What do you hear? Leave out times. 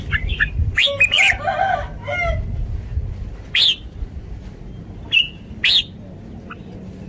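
Caged red-whiskered bulbul calling.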